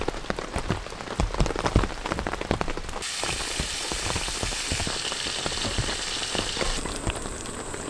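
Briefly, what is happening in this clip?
Rain pattering on a tarp overhead, heard as many separate drops.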